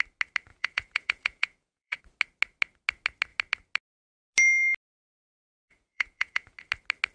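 Touchscreen keyboard key clicks on a phone as a WhatsApp message is typed, in quick runs of about six clicks a second. A short high beep sounds about four seconds in, as a reply message arrives.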